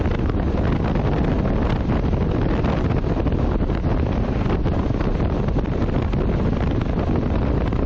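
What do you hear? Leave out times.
Steady wind rushing over the microphone on a moving motorcycle at road speed, a dense even noise heaviest in the low end, with no distinct engine note or separate events standing out.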